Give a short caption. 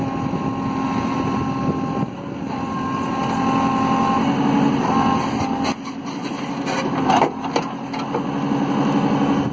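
JCB backhoe loader's diesel engine running hard as the machine levers itself out of deep mud with its backhoe arm and front bucket.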